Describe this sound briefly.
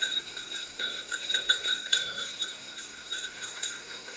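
A bell on a hunting dog's collar jingling irregularly as the dog moves through dry bracken and undergrowth. It is loudest.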